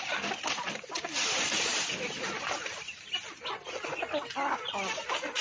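Chickens clucking softly in the coop, a few short calls, with light rustling of lime-tree leaves and branches being handled.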